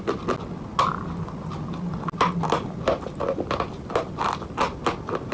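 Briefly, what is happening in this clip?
A lump of chalk being bitten and chewed close to the microphone: many sharp, crisp crunches and cracks in quick runs as it breaks between the teeth.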